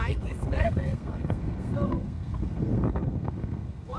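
Wind buffeting the phone's microphone, a loud, steady low rumble, under a woman's voice talking.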